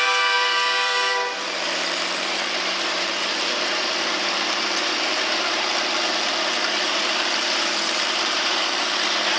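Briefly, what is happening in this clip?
Antique farm tractor engines running at a tractor pull, mostly a steady, dense rushing noise.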